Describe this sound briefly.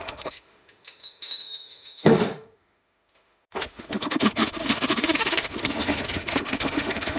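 A power driver turning a 9/16 socket to unbolt the sink's legs and bracket: long runs of rapid rattling hammering that stop and start, with short trigger blips between them.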